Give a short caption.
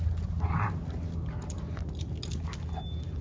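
Two young German Shepherds playfighting.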